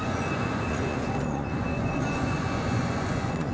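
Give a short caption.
Steady city street noise from passing traffic.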